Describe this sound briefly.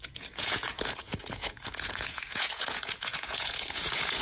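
A trading card pack's wrapper being torn open and crinkled.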